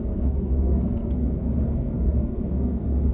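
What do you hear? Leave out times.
Steady low rumble in the passenger cabin of an Airbus A380, with scattered light rattles and clicks.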